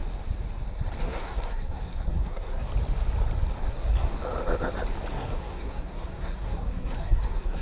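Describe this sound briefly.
Wind buffeting the microphone as a fluctuating low rumble, over small waves lapping in shallow water at the shore.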